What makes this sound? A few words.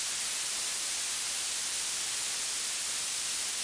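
static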